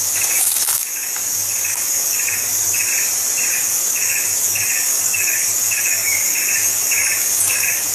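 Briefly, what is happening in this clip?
Insects: a steady high buzz.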